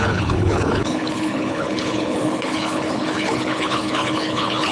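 Metal spoon beating a milk custard mixture in a bowl, a quick rattle of small clicks as it knocks and scrapes against the bowl's side.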